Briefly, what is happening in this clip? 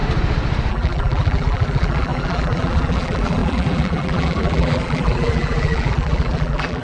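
TVS Apache RR310's single-cylinder engine running as the bike is ridden, with wind rush on the bike-mounted camera.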